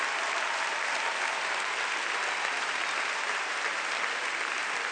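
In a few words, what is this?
applause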